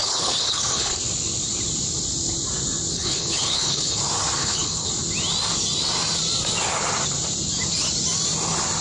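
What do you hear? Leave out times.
Outdoor ambience.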